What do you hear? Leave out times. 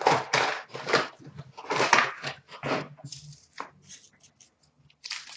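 A cardboard hobby box of Upper Deck SP Authentic hockey cards being torn open and its wrapped card packs pulled out and handled: irregular tearing and crinkling.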